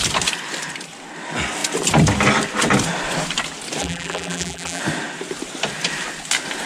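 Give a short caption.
Catfish flopping in a hoop net in the boat, with wet slaps and the net's mesh and hoops rattling and rustling as it is handled.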